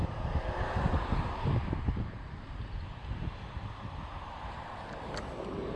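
Wind buffeting the microphone of a camera riding on a moving bicycle, a gusty low rush. A single sharp click comes about five seconds in, and a steady hum sets in near the end.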